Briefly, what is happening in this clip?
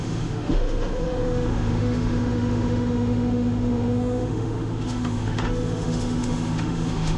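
Caterpillar 432F2 backhoe loader's diesel engine running steadily under digging load, heard from inside the cab, with a held hydraulic whine that comes and goes as the backhoe controls are worked.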